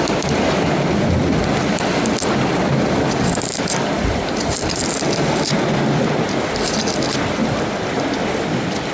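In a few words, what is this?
tweezers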